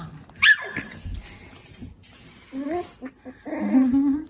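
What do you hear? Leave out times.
Cavapoo puppies whimpering.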